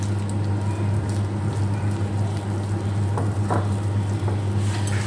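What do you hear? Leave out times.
Wire whisk stirring gram flour and water into batter in a glass bowl: continuous wet stirring with small clicks of the wires against the glass, over a steady low hum.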